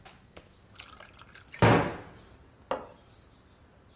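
A wooden door bangs shut about two seconds in with a short ring-out, and a single sharper knock follows about a second later, with a few faint clicks around them.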